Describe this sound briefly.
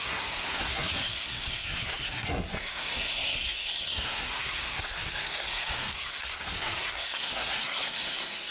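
Footsteps and trekking-pole tips crunching irregularly on loose, shaly scree, over a steady low rumble.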